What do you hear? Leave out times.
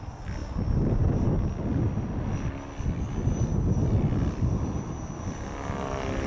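Align T-Rex 600 radio-controlled helicopter flying high overhead, giving a steady high whine that wavers slightly in pitch as it manoeuvres.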